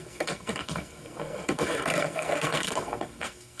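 A small marble rolling down the lowest ramp of a cardboard-tube marble run: a string of light clicks and rattles for about three seconds, ending shortly before the end.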